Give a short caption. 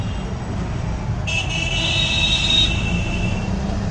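Vehicle horns honking over a steady low rumble of street traffic.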